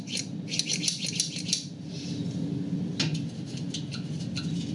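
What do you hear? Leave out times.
Metallic clicking and rattling from a grease gun being worked at a garage door's steel track, in two spells of quick clicks, over a steady low hum.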